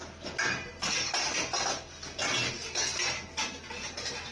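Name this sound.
dishes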